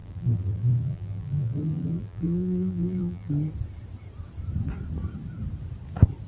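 Crickets chirping steadily in a high, regular pulse about three times a second. Near the end there is a single sharp tap.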